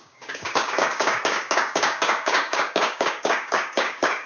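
Small audience clapping, a quick even patter of about five claps a second that starts abruptly and keeps up steadily.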